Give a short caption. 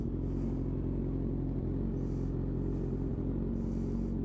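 Motorcycle engine running steadily under way.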